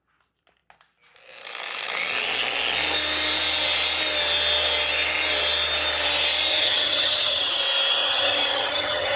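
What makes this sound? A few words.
angle polisher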